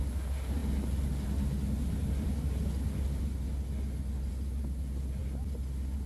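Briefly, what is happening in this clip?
A passenger ferry's engines run steadily under way with a deep, even drone, over the rush of the propeller wash and wind.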